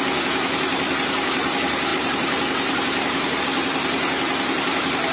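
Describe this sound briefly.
Richpeace multi-head computerized quilting machine running steadily, its row of needle heads stitching through a layered quilt.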